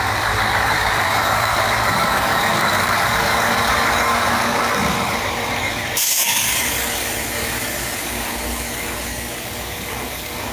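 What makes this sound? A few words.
truck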